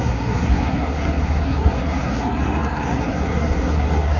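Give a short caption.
Diesel engine of a Dynapac single-drum soil compactor running steadily, slowly growing louder as the roller drives closer.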